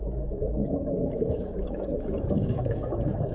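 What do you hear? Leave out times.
Scuba diver's regulator breathing underwater, recorded from a close camera: exhaled bubbles gurgling and rumbling out of the exhaust in an irregular, low-heavy wash.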